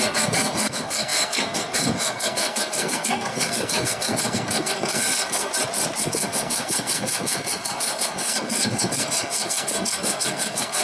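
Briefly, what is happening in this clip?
Lathe gouge cutting into a spinning wood blank. It makes a steady, rasping scrape with a fast, regular chatter of the tool against the wood, and starts abruptly.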